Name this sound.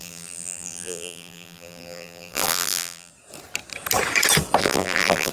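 air rifle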